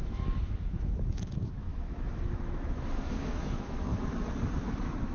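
Wind buffeting a small handheld camera's microphone as a steady low rumble, with street traffic noise underneath.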